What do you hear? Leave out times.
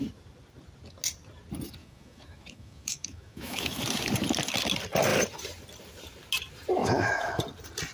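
Close rustling and crunching of outdoor gear being handled, with a few sharp clicks, in irregular bursts.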